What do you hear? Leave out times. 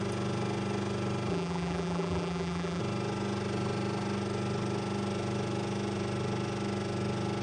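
Compression testing machine running with a steady, even hum while it loads a wooden block parallel to the grain.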